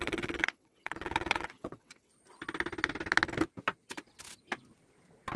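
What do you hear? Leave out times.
Hand-pushed carving chisel and hand working on a teak relief.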